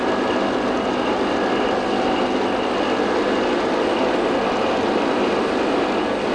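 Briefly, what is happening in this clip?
Steady whirring of a yarn-testing machine, running yarn through its sensors for rare faults, with a few constant tones in the noise.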